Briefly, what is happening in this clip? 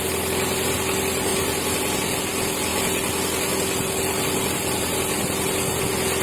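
Horizontal band sawmill running, its band blade sawing lengthwise through a teak log.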